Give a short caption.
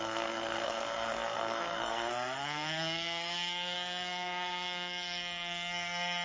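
Sportster 25 RC airplane's model engine running steadily at low throttle.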